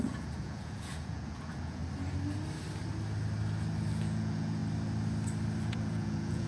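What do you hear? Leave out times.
Diesel generator engine running.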